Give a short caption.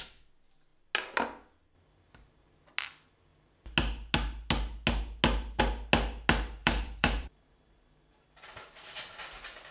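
Hacksaw sawing through a metal tube held in a vise, in bursts of strokes.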